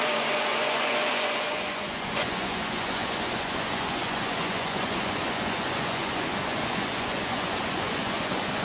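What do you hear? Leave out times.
LogRipper-300 scragg mill running.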